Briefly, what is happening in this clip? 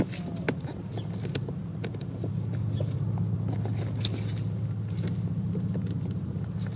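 Small plastic clicks and scrapes of a pick working terminal pins out of an ECU wiring-harness connector, releasing the little locking tabs, scattered and irregular over a steady low hum.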